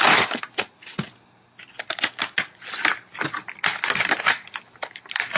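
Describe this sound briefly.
A diecast toy car's blister pack being torn open by hand: the cardboard backing card rips and the clear plastic blister crinkles and crackles in irregular bursts with short pauses between.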